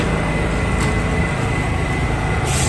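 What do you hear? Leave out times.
Kawasaki R68A subway car standing at the platform with a steady low hum.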